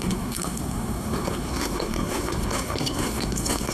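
A person chewing a mouthful of Caesar salad made with crisp iceberg lettuce, with soft, irregular crunches and small clicks.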